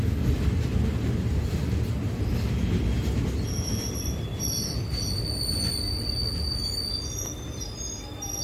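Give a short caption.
Passenger train running on the track, a loud low rumble of wheels on rails.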